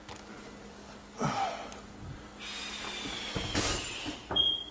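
Cabinet doors with bent hinges being handled: a creak about one and a half seconds in, then a longer scraping rub, with knocks and clicks as the doors are opened and shut.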